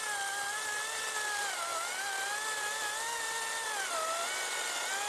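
Makita 18V cordless chainsaw with a 10-inch bar cutting through a log, its electric motor running with a steady whine. The pitch sags twice, about two and four seconds in, as the motor bogs under pressure in the cut, then recovers.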